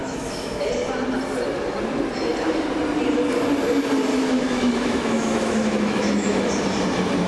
wien x. - wien süd s-bahn
wien süd s-bahn
30 November 2009